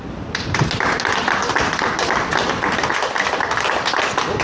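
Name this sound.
applause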